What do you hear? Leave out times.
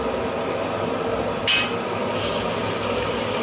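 Egg frying in hot oil in a wok over a gas burner, a steady sizzle over a low hum.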